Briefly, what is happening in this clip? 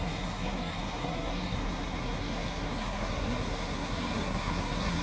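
Northern Class 195 diesel multiple unit standing with its underfloor diesel engines idling: a steady low hum with a constant whine over it.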